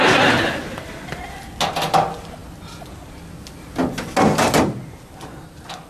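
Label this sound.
door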